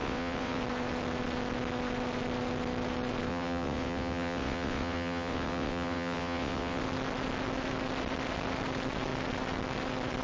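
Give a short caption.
Steady droning hum with hiss, carried over the analog FPV video downlink's audio channel from the Volantex Ranger EX in flight.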